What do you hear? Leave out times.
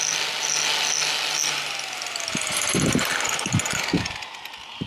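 Angle grinder with a polishing disc running, polishing metal saildrive parts.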